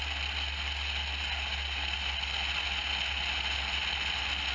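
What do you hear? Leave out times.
Loud, steady wind rushing over a camera mounted under the wing of a light high-wing airplane in flight, with the airplane's engine droning underneath.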